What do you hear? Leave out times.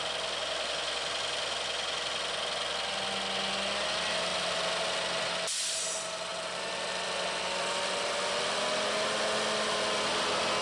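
Diesel engine of a John Deere 4730 self-propelled sprayer running steadily, its pitch drifting slightly up and down.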